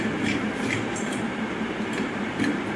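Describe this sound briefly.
Light, scattered clicks and taps of a ring-necked parakeet's claws and beak on a brass-and-glass stand as it climbs onto it.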